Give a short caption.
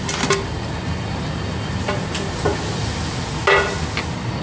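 A plastic spatula stirring and scraping dry white grains around a metal frying pan in quick rasping strokes.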